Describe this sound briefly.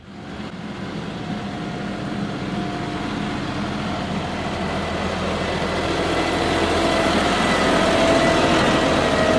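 John Deere 5045E tractor's diesel engine running.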